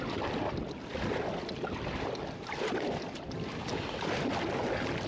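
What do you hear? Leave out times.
Kayak paddle strokes splashing, with water rushing along the hull as the kayak is paddled through shallow water.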